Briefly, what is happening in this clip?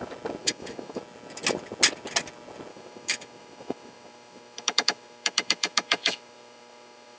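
Power screwdriver driving screws into metal roofing.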